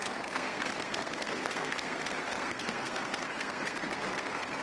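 Crowd applauding: many hand claps over a steady wash of noise.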